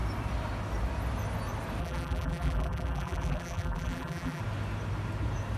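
Steady low rumble of city street traffic, with faint short high chirps scattered through it.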